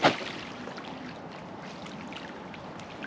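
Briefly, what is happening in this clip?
Mute swans bathing, splashing in the water.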